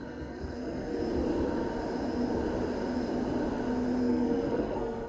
Soundscapes > Urban
Passing Tram 7
city, field-recording, outside, street, trolley